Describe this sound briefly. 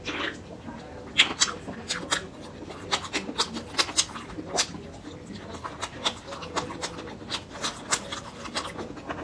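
Close-miked chewing and wet mouth sounds of someone eating, with frequent sharp smacks and clicks.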